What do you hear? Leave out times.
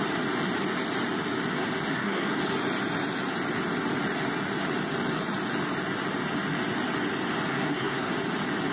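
Gas brazing torch flame giving a steady hiss while it heats a copper-to-iron pipe joint and the brazing rod is melted in.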